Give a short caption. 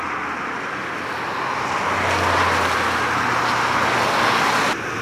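Airliner jet engines running at high power as the aircraft passes.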